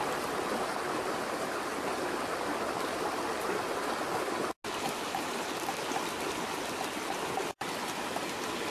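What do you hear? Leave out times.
A steady rushing sound like a flowing stream, with scattered small pops and crackles from the wood fire grilling the catfish on a flat stone.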